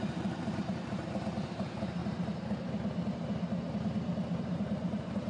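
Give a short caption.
2015 Harley-Davidson Heritage Softail's V-twin engine idling with a steady pulsing beat.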